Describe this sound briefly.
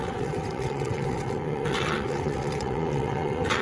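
Steady roar of a propane boil burner.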